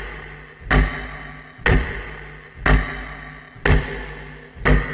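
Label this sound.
clock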